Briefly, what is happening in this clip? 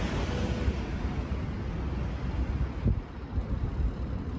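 Train running on the track.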